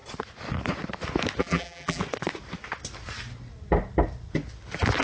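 Irregular knocks, clicks and rustling from the camera being handled and carried while its holder moves about, with a few louder thumps about four seconds in and again near the end.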